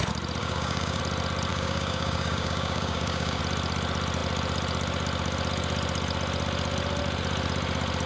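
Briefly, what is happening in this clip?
Ventrac compact tractor's engine being started.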